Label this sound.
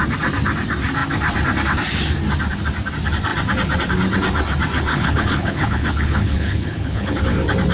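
pencil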